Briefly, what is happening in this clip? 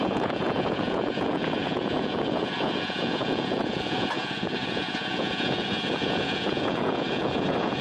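Engine running steadily with a steady whine over a loud rushing noise.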